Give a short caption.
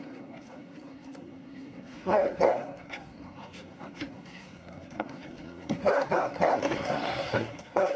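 Newfoundland dogs play-fighting, giving short growls and barks.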